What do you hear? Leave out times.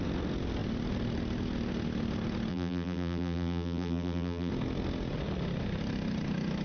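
Racing kart engine running hard on track.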